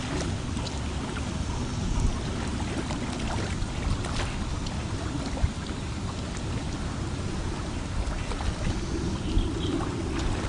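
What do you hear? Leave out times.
Open-air waterfront ambience dominated by a low, fluctuating rumble of wind on the microphone.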